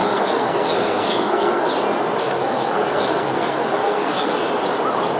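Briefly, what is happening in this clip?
Outdoor morning ambience: short high bird chirps scattered throughout.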